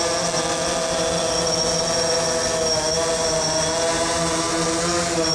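DJI Phantom 3 Standard quadcopter hovering overhead, its propellers giving a steady whining hum that wavers slightly in pitch.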